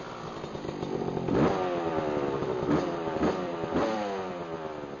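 Small dirt bike engine revved in four sharp throttle blips, its pitch falling away after each one, then easing off and fading near the end.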